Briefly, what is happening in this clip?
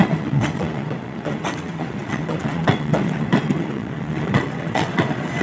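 Indian Railways passenger coaches rolling past on departure: a steady rumble of wheels on rail, broken by frequent, irregular sharp clacks as the wheels cross rail joints.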